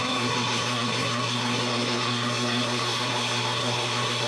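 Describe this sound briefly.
Metal lathe running steadily at speed, its spindle and drive giving an even whine with several constant tones while the tool turns down a small steel lifter blank and curls off chips.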